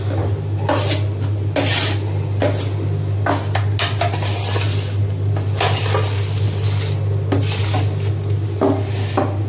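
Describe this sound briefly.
A plastic sink wiper (squeegee) dragged in short strokes across a wet granite sink, pushing the water off with faint rubbing and scraping sounds and a few sharper scrapes, over a steady low hum.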